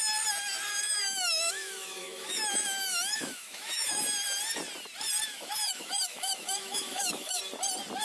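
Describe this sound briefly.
Electric hand planer cutting wood.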